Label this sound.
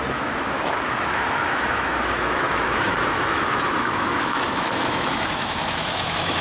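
car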